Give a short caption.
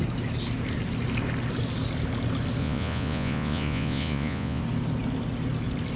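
A passing container ship's steady low drone, with the churned water of its wake rushing and splashing. Short high chirps come and go over it.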